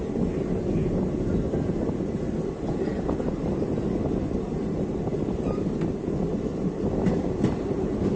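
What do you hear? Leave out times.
Passenger train coach running along the track, heard from its open doorway: a steady rumble of wheels on rail.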